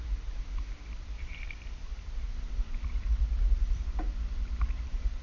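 A low steady rumble with a few faint squeaks and clicks scattered through it.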